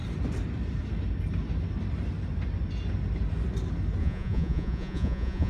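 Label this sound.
freight train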